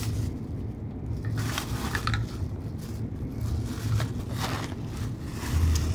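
Thin plastic bag crinkling and rustling in irregular bursts as an empty paper ice cream cup and its lid are scrunched up inside it. Under it runs the steady low rumble of the Shinkansen cabin.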